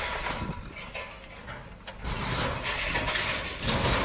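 Diesel engines of a JCB backhoe loader and a tractor running while the backhoe's arm lifts an overturned trolley, getting louder toward the end.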